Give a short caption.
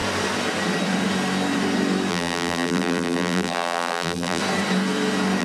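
Hoover Junior 1436 Mk1 upright vacuum cleaner. A few clicks.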